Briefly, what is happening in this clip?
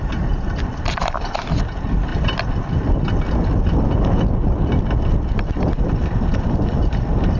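Raleigh Ascent mountain bike ridden over a rough dirt track. A steady low rumble of wind and tyres on the chest-mounted camera's microphone.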